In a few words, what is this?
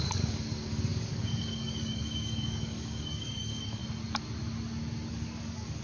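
vehicle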